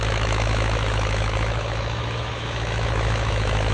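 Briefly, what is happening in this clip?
Old Belarus MTZ tractor's diesel engine running steadily under load as it pulls a rotary tiller through the soil, with a strong low hum.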